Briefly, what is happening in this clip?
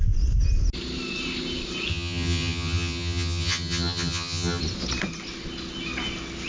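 Birds chirping over a steady insect buzz.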